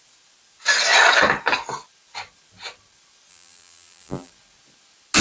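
RockShox Pike Charger damper assembly being fitted into the fork and tightened down with a wrench: a rasping scrape about half a second in, a few light clicks, then a sharper click near the end.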